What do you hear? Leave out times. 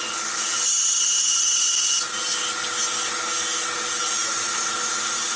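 CNC lathe turning metal under coolant spray: a steady whine from the spindle and drives over the hiss and scrape of the cutting tool.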